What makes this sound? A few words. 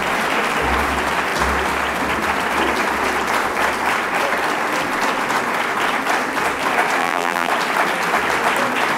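applause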